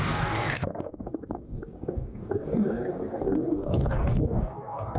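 Underwater sound in a swimming pool: about a second in, the poolside noise gives way to muffled bubbling and gurgling with soft knocks as the microphone goes under the water with a swimmer.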